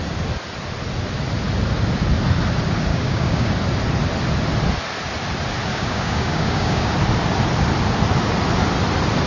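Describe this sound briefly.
Ocean surf breaking and washing up the beach, a steady rush of white water.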